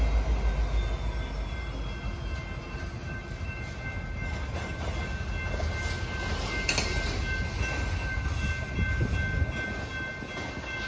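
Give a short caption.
BNSF freight train headed by GP60 diesel locomotives passing.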